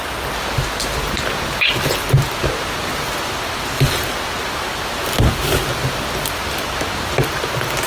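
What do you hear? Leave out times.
Slime being squeezed, kneaded and pulled by hand in a plastic tub: scattered sticky pops and clicks.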